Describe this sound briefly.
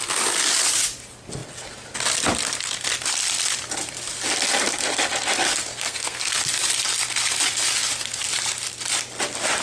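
Paper packing material rustling and crinkling as it is handled: kraft honeycomb wrapping paper and crinkle-cut paper shred being worked into a shipping box. It comes in irregular bursts.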